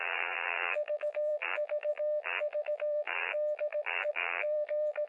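Morse code (CW) tone heard through a radio receiver: about a second of static hiss, then a steady beep keyed in dots and dashes, with the static coming up in every gap between them. It opens with the letter V repeated, dit-dit-dit-dah, the "VVV" attention call.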